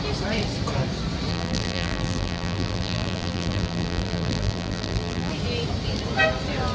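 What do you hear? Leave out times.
Elevated rail train pulling out of a station, its running gear giving a steady low rumble.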